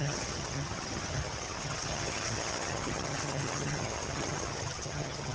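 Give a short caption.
Whitewater rapids rushing around an open canoe.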